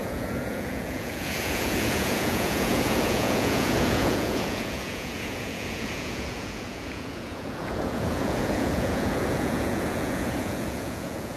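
Ocean surf breaking and washing up a sandy beach, rising and falling in slow surges as each wave comes in.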